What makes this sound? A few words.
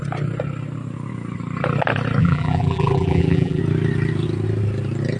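vehicle engine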